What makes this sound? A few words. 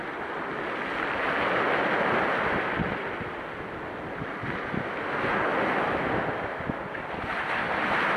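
ocean waves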